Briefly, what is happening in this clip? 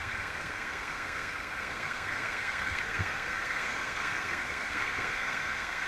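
Shallow river rapids rushing steadily past an inflatable raft.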